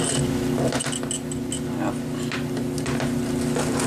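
Light metallic clicks and rattles, scattered and irregular, from a spool of 26-gauge copper craft wire being handled and unwound, over a steady low hum.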